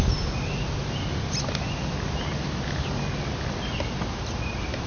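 Outdoor yard ambience: a steady low background hum with faint, scattered bird chirps. A brief sharp high-pitched squeak or click about one and a half seconds in, and a fainter one later on.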